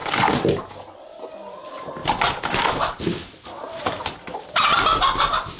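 Chickens squawking and clucking in three short, loud bursts, with knocks and scuffling from the hens being handled.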